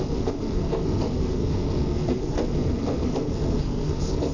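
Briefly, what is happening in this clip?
Canadian-built Class M4 diesel locomotive heard from on top of it: a loud, steady engine drone, with train wheels clattering over rail joints.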